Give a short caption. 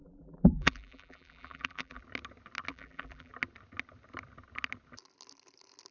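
Several loud reports from gunshots and an exploding target.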